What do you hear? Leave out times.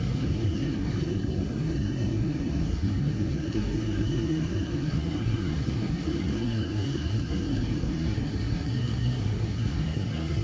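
Boeing 737-800's CFM56-7B jet engines at takeoff thrust, heard inside the passenger cabin as a steady roar with a constant whine.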